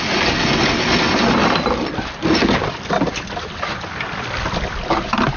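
Wind on the microphone and water along the hull of a sailboat under way, with scattered knocks and clicks from lines and deck hardware.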